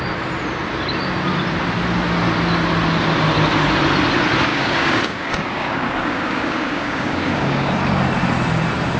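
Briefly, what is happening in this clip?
A Bogestra M-type narrow-gauge tram passing close by.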